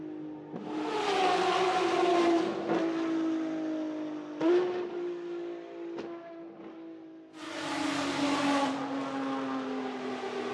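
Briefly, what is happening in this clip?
Ferrari XX-programme V12 track cars running flat out on a wet track, the engines' high-revving note falling slowly in pitch.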